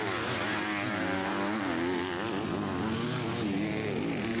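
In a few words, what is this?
motorcycle engine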